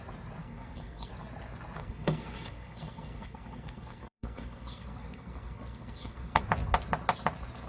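Cooking sounds at a table over a low steady rumble: a soft knock about one and a half seconds in, then a quick run of sharp taps near the end, about seven in under a second.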